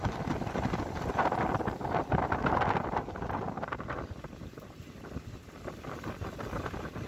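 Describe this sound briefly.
Strong gusting wind buffeting a phone's microphone.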